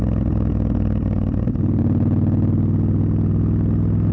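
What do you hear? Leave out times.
Triumph Scrambler 1200 XC's 1200 cc parallel-twin engine under way.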